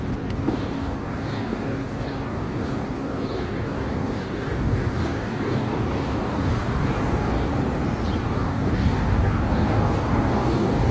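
City street background: traffic rumble that grows louder through the second half, as if a vehicle is approaching or passing, with a few faint high chirps.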